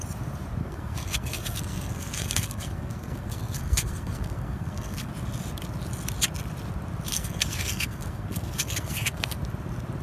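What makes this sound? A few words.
knife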